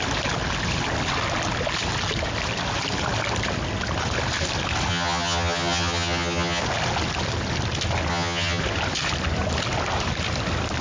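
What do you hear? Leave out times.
Water and mud sloshing and splashing in a flooded rice paddy as workers wade and push rice seedlings into the mud by hand, with many small irregular splashes over a steady watery wash.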